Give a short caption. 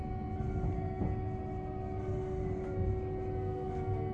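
DT4 U-Bahn metro train heard from inside the car, its wheels and motors running as it slows into a station, with a steady whine over the rumble.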